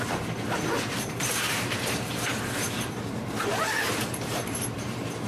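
Zippers being pulled and the fabric of a Dakine Mission Photo 25L backpack rustling as its pockets are handled, in several short rasps.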